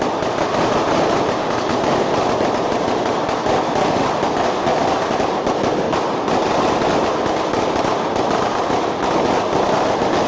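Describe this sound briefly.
A long string of firecrackers, a Judas belt, going off in loud, rapid, continuous crackling.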